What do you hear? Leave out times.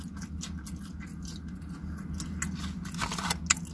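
Close-up chewing of a flaky-crusted chicken pot pie pocket: many small crunches and mouth clicks over a low steady hum.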